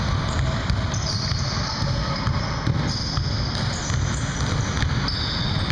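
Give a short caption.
Basketballs bouncing on a hardwood gym floor, with indistinct players' voices and running feet in a large gymnasium.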